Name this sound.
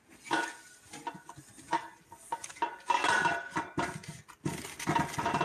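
cookware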